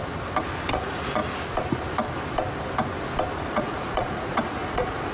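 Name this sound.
clock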